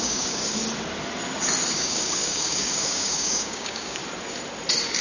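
Aerosol spray-paint can hissing in three bursts as paint is sprayed onto a wall, with short pauses between them. A sharp knock sounds shortly before the last burst, which is the loudest moment.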